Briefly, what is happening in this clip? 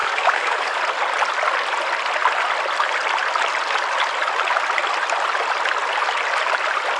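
A small brook running over stones, a steady rush and trickle of water that stays the same throughout.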